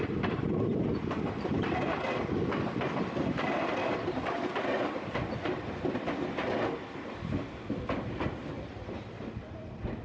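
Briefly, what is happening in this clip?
A Meitetsu electric train passing close by, its wheels clacking repeatedly over rail joints.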